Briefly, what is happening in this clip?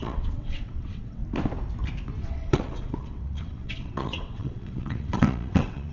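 Tennis rally on a hard court.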